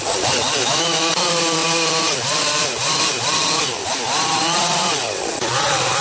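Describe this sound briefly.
Chainsaw running and cutting into wood, its engine revving up and easing off over and over.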